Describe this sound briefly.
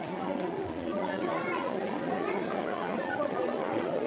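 Audience chatter: many people talking at once, with no single voice standing out.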